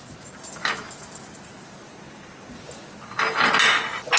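A cloth wiping foamy cleaner across a glass gas hob: one short swipe about a second in, then a burst of quick rubbing strokes near the end.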